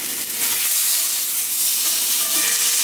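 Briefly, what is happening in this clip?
Red snapper fillet searing in hot oil in a cast-iron skillet: a steady sizzle with scattered pops and the clicks of metal tongs against the pan.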